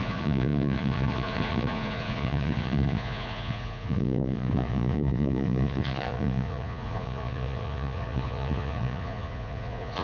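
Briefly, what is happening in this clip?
Kobelco SK03 excavator's diesel engine running steadily while the machine digs and swings soil.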